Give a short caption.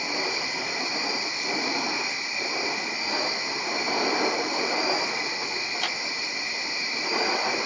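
A steady, unbroken chorus of insects trilling at several high pitches.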